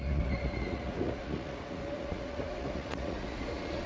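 Merseyrail Class 508 electric multiple unit pulling away from the platform: a steady electric hum over a low rumble from the wheels and track, with a single sharp click about three seconds in.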